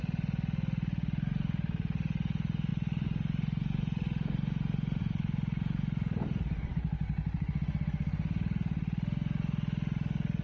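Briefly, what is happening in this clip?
Motorcycle engine running steadily, heard from on the bike while riding a rough dirt track.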